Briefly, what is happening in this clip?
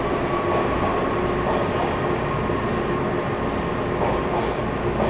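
TTC H6 subway train running through the station at speed without stopping: a steady, loud rumble of wheels on rail under a steady hum, with a few faint clicks.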